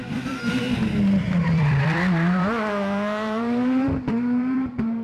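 Rally car engine coming off the throttle into a tarmac hairpin, its pitch falling to a low about two seconds in, then pulling hard out of the bend with the revs climbing steadily. Three sharp cracks come from the car between about four and five seconds in.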